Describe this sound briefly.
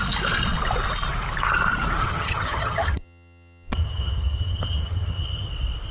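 Night insects, crickets, trilling steadily in a high chorus.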